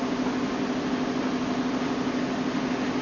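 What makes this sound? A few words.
room hum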